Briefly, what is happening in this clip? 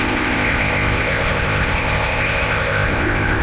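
Kubota L4760 tractor's diesel engine running steadily while it works its front-loader grapple.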